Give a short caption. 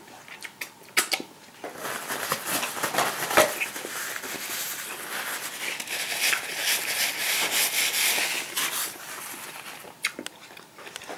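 A person biting into and chewing a grilled sausage held in the hand.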